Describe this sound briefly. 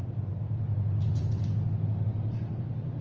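A steady low hum throughout.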